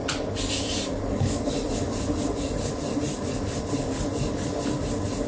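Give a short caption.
Wooden rolling pin rolling out thepla dough on a wooden board.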